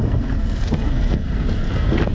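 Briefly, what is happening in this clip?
Wind buffeting the camera microphone as an e-mountain bike rolls over a dirt trail, with irregular clicks and rattles from the tyres and bike over rough ground.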